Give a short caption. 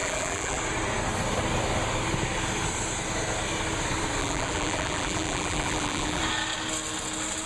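Handheld variable-speed router with a 1/4-inch bit running steadily while cutting along a template in a panel.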